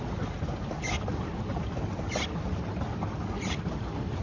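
Pedal boat under way on calm water: a steady low churning with a short high swish repeating about every 1.3 seconds, an even rhythm that matches pedalling.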